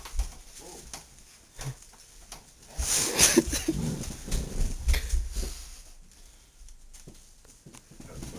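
Indistinct voices, with no clear words, and scattered knocks, thumps and rustling from a handheld camera being swung about; the loudest moment is a short noisy outburst about three and a half seconds in.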